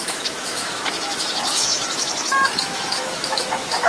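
Birds chirping: a dense run of short, high chirps, with a couple of brief, clearer notes around the middle and near the end.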